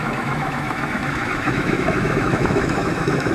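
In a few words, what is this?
engine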